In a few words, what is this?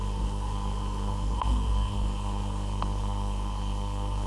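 hum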